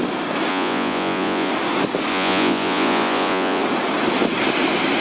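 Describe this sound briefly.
Storm waves crashing and surging against a stone harbour wall, with wind buffeting the microphone.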